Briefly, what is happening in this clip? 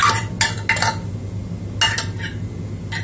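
Metal fork scraping and tapping inside an opened tin of tuna while digging the tuna out: a scattered series of short metallic clicks and scrapes, some with a brief ring.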